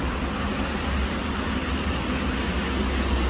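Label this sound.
rain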